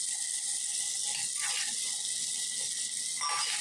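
Sliced onions sizzling in hot ghee in a steel pressure cooker, a steady hiss, with a spatula scraping against the pot a few times.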